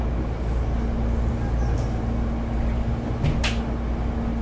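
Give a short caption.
Hankyu 8300 series electric train running along the line, heard from inside the car: a steady rumble of wheels on rail with a constant hum. The air conditioning is running. A few scattered clicks.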